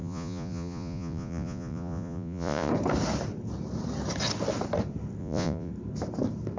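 Marker scratching across paper in quick strokes, the loudest burst about two and a half seconds in, followed by several shorter scratches.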